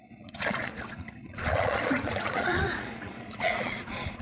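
Water splashing and sloshing as a child ducks under and comes back up in a shallow pond. There is a sudden splash about half a second in, then a longer stretch of sloshing.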